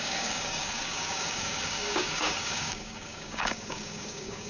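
Fried masala with freshly added crumbled paneer sizzling in a steel kadai on a gas burner. The sizzle quietens about three seconds in. Two sharp knocks sound, one a little after two seconds and one past three and a half.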